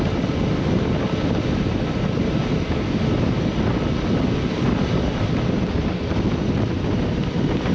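Steady wind rumble buffeting the microphone while riding a motorcycle.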